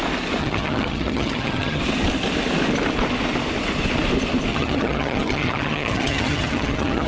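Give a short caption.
Wind rumbling steadily on the microphone of a camera riding along on a Kona Process 134 full-suspension mountain bike as it rolls down a dirt trail, with tyre noise and scattered knocks and rattles from the bike.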